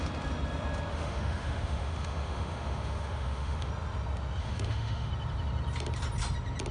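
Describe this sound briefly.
Amtrak Pacific Surfliner train pulling away, its Siemens SC-44 Charger diesel locomotive pushing at the rear with a steady low engine rumble.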